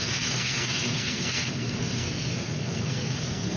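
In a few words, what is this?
frying bacon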